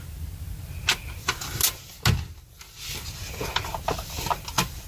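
A handful of sharp clicks and light knocks from a hard plastic dashboard bezel being handled, the two loudest about two seconds in.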